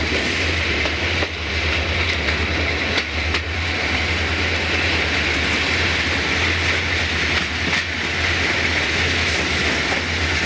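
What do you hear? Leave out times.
Passenger train running, heard from an open coach window: steady rolling rumble and rushing air, with wheels clicking over rail joints throughout.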